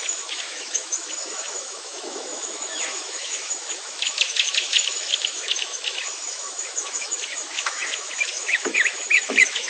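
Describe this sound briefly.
Outdoor nature ambience: birds chirping and trilling over a high insect call that pulses at an even rate.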